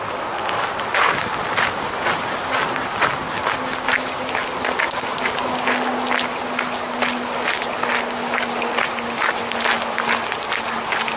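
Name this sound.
footsteps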